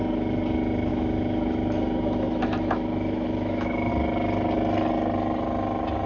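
An engine running steadily with an even hum, with a couple of light clicks about two seconds in.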